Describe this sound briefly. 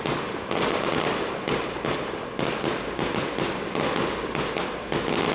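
Aerial fireworks going off in rapid succession.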